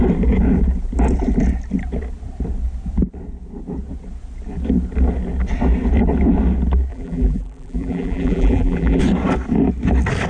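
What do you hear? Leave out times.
Water noise heard underwater by the diver's camera: a steady low rumble with surging, swelling water noise as the diver moves, and scattered sharp clicks and knocks.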